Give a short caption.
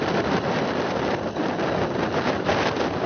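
Steady, loud wind buffeting the microphone of a camera carried at speed in the open air along a highway, with the rush of the vehicle and its tyres on the road underneath.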